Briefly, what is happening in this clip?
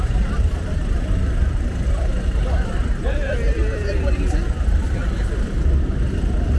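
Street traffic on a wet road, a steady low rumble with tyre noise, under the voices of passers-by talking.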